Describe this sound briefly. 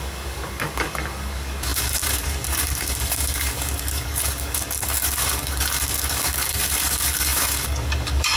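Paper wrapping crinkling and rustling as a tortilla wrap is folded into it by hand.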